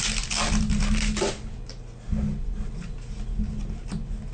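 A foil trading-card pack being torn open, with the wrapper crinkling in a few sharp bursts over the first second and a half. After that come soft rustles and light ticks as the stack of cards is handled.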